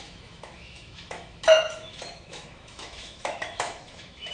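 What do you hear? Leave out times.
Metal spoon clinking and scraping against a stainless steel mixer jar while stirring a thick powdered-milk mix with water.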